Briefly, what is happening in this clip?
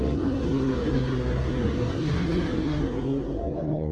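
Sport motorcycle engine accelerating through the gears, its pitch climbing and dropping several times as it shifts up.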